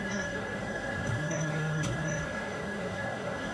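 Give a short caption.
Kyocera 5551ci copier's touch panel giving a short beep with each key press as a word is typed on its on-screen keyboard.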